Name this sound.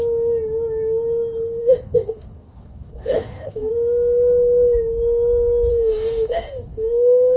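person crying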